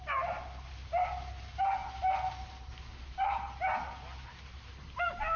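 Rabbit hounds baying on the chase: a string of short yelping bays every half second to a second, ending in a longer drawn-out cry near the end. The bays are the pack running a rabbit's trail.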